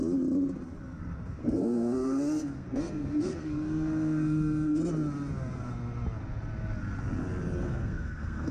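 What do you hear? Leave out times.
Dirt bike engine heard from the rider's own bike, revving hard and dropping off again and again as it accelerates, shifts and slows through a lap. The pitch climbs in repeated rising sweeps, with sharp drops between them.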